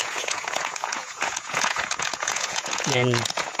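Bubble-wrap plastic bag crinkling in a rapid run of short crackles as a stick stirs seeds inside it; a voice speaks near the end.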